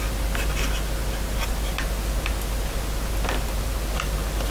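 A thin metal probe clicking and scraping against the plastic spring tabs of a power supply controller's case, in about eight small, irregular ticks. A faint steady hum runs underneath.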